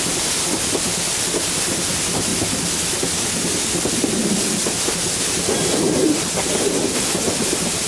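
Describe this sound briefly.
Two-foot-gauge steam locomotive No. 10 running along the track.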